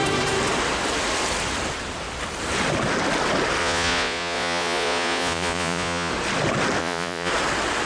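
Sea waves washing up on a beach, the surf rising and falling twice, about four seconds apart.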